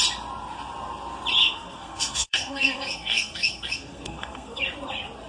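Budgerigars chirping: short, high calls coming on and off, some with quick rising glides.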